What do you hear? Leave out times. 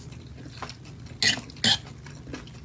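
Eating at a plate.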